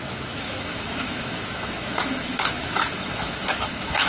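About five light clicks and taps between two and four seconds in as thin raw potato slices are stacked and pressed into line on a cutting board, over a steady low room hum.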